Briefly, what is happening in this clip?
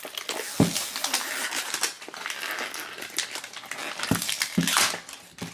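Plastic wrapper crinkling and crackling as it is peeled off a hard plastic toy capsule, with a few sharp handling knocks.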